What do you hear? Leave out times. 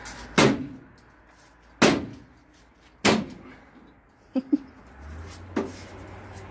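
Sharp metallic knocks on a pickup's tailgate: about five separate thumps, one a quick double, as the tailgate's sheet-metal inner panel is pushed and knocked to bring a step bracket's bolt holes into line.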